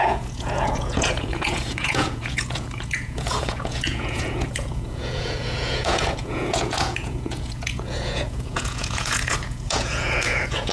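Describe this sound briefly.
A person chewing and crunching quail meat close to the microphone, with many crisp bites and crackles between stretches of wet chewing.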